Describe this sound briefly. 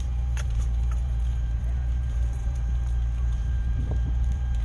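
Steady low drone of fire engines' diesel engines running, with faint steady whining tones above it and scattered faint clicks.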